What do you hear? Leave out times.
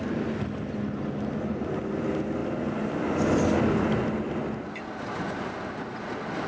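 Steady road and wind noise inside the cabin of a 2015 Ford Mustang EcoBoost at highway speed.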